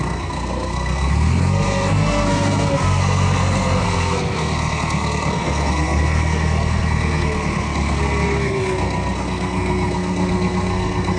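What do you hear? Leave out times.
Diesel engine of a heavy Liebherr earth-moving machine running under load as it works its bucket against a large fallen rock.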